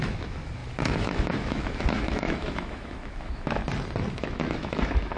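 Aerial fireworks display: a rapid, irregular series of bangs and crackles from shells bursting overhead, with a sudden dense volley about a second in and another around three and a half seconds in.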